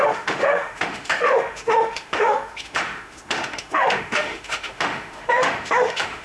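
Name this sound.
hammer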